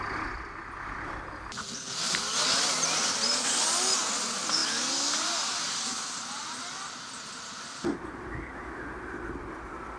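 Road traffic at a junction: engines rising in pitch as vehicles pull away, under a loud hiss that starts suddenly about two seconds in and stops suddenly about eight seconds in.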